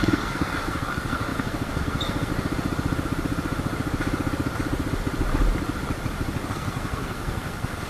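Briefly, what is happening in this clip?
Small dirt bike engine running at a low, steady level.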